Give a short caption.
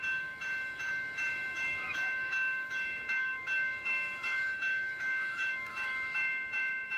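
Railway level-crossing warning bell ringing steadily with quick repeated strokes as a commuter train approaches.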